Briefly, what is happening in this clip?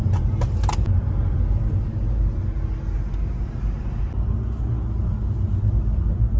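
Car cabin rumble while driving, heard from inside the car.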